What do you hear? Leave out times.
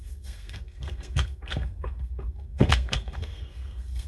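Plastic and metal parts clicking and knocking as the brushed motor and its worn carbon-brush holder are worked out of a cordless impact wrench's plastic housing, with a few sharper knocks.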